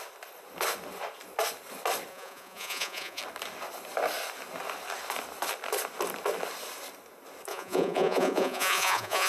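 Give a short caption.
A paintbrush scrubbing and scraping paint across a painting surface in irregular bursts of strokes, with scattered sharp clicks and knocks of tools and a paint bowl.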